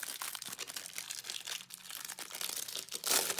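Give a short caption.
Clear plastic wrapper of a trading-card hanger pack crinkling and tearing as it is pulled open by hand.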